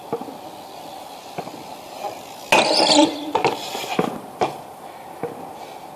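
BMX bike striking a concrete ledge during a trick: a loud metallic clack with a brief scrape about two and a half seconds in, then a few lighter knocks as the bike comes off and lands on the paving.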